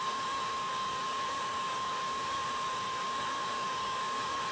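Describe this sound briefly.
A man's open-mouthed scream, stretched out into one unbroken, high-pitched "aaaa" that holds the same pitch and loudness without a break.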